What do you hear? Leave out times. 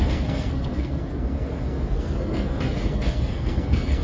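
Freight cars of a CSX train (boxcars and covered hoppers) rolling past at close range: a steady low rumble of steel wheels on rail, broken by repeated sharp clacks of the wheels.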